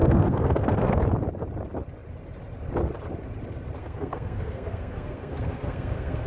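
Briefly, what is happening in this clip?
Agrale-based motorhome driving on a gravel road, heard from inside the cab.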